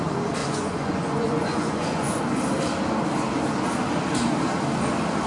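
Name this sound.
subway train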